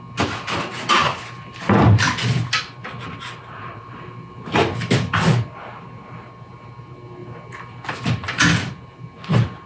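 Light knocks and scuffs of foamcore boxes being handled, pressed and set down on a workbench during hot-glue assembly, in several separate clusters, the loudest about one and a half seconds in.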